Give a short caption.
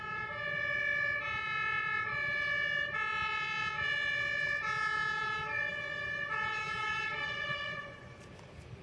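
Two-tone German emergency siren (Martinshorn) on the fire brigade's turnout convoy, alternating between a high and a low note.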